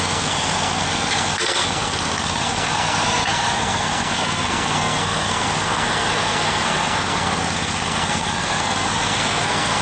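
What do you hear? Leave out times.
Engine of the site machinery idling steadily.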